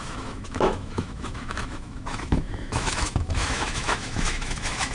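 Hands handling and pressing a folded EVA foam sheet: soft rubbing and rustling, louder from about halfway through, with a sharp click about a second in.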